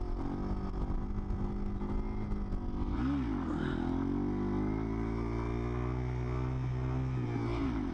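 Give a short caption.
Motorcycle engine running hard under a balance-point wheelie.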